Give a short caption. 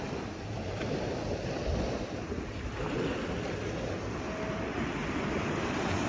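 Sea surf washing on the beach, mixed with wind buffeting the microphone.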